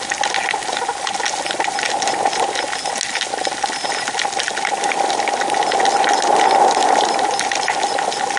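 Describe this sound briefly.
Underwater coral-reef ambience: a dense scattering of sharp clicks and crackles over a steady hum.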